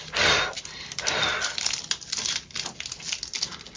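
Foil wrapper of a Match Attax trading-card booster pack crinkling as hands work it open, with irregular rustles and crackles, the loudest about half a second in.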